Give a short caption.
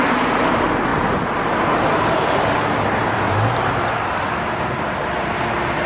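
Steady rush of road traffic mixed with wind.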